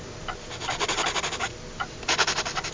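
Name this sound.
clock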